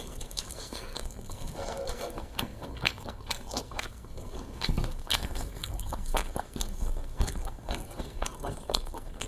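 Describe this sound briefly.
Close-miked chewing and wet mouth sounds of a person eating mutton boti (intestine) with khichdi, a continuous run of small clicks and smacks.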